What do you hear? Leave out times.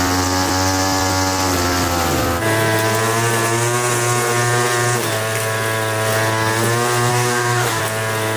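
Small TU26 two-stroke engine, taken from a sprayer, running on a homemade remote-control lawn mower.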